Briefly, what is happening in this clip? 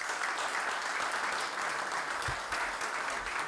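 Audience applauding: dense clapping breaks out suddenly a moment in and holds steady.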